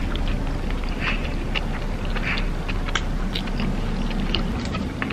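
A person biting into and chewing a soft burger at close range: wet, smacking mouth sounds about once a second, with scattered light clicks.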